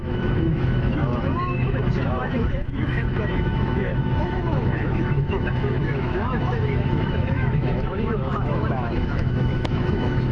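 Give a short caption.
Steady cabin drone of a Boeing 757 taxiing after landing, the engines at low power giving a constant hum with steady whining tones.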